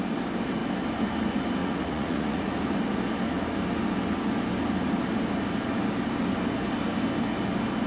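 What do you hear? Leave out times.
Steady low hum of a fan running, even throughout with no clicks or changes.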